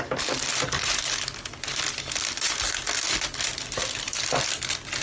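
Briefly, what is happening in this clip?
Clear plastic bag crinkling in bursts as it is handled and cut open with scissors, with a few sharp snips among the rustling.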